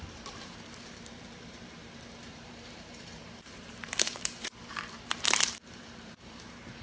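Homemade glitter slime of white school glue and contact solution being poked and stretched by hand, giving sticky clicks and crackly pops, loudest in two short clusters around the middle. The sound cuts off abruptly just before the end.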